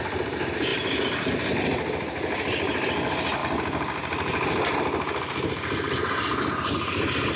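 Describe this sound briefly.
Single-cylinder diesel engines of a homemade walking-tractor ride-on mower running steadily under load with a fast, even chug, while the front rotary drum cutter chops through grass.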